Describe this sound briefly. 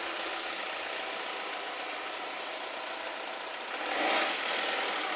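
Volkswagen Transporter van's engine running as the van rolls slowly past.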